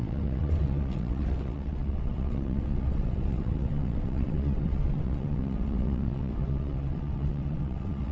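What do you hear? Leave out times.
City route bus running along a street, heard inside the cabin from the front.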